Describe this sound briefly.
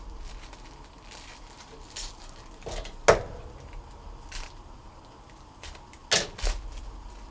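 Hands handling and opening a cardboard trading-card box: scattered quiet taps, scrapes and rustles of cardboard and foil packs, with a few sharper knocks.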